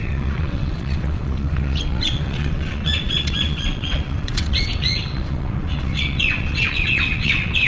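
Small birds chirping in several runs of quick, repeated high notes, the longest run near the end, over a steady low rumble.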